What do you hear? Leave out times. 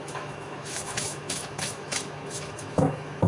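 A deck of oracle cards being shuffled by hand: scattered light flicks and clicks of cards.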